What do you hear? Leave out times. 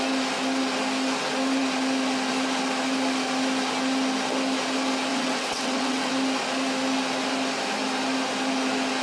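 High-powered countertop blender running at high speed, blending a thick smoothie of banana, spinach, cashews, dates and water: a loud, steady motor whine with a whirring rush.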